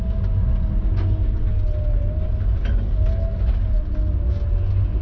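Tigercat knuckleboom log loader's diesel engine running steadily under load, heard from inside the cab, with a hydraulic whine that wavers in pitch as the boom and grapple swing a log. A few sharp clicks or knocks come through over it.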